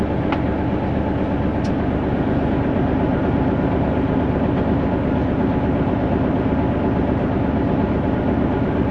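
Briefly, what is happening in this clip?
Diesel engine of a semi-trailer tractor running steadily, heard from inside the cab.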